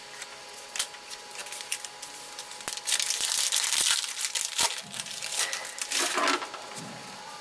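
A baseball card pack's wrapper crinkling as it is torn open, with a few sharp clicks and a dense crackling stretch about halfway through, then softer rustling of cards being handled.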